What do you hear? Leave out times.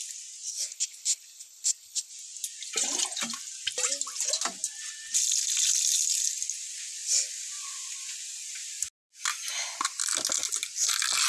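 Water poured from a metal pot splashing onto the ground, in several separate bursts.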